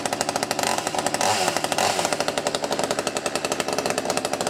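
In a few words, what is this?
chainsaw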